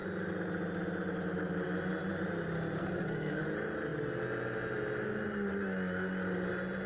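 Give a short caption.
Quadcopter's brushless motors and propellers whirring steadily, picked up by its onboard camera, with several tones wavering up and down in pitch as the throttle shifts.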